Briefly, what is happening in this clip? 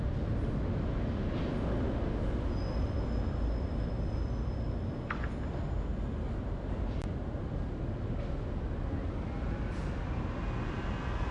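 Steady traffic and road noise of a car driving slowly along a city street, a constant low rumble and hiss.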